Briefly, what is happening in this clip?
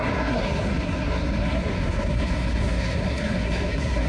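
A passing freight train's wagons run steadily over the rails.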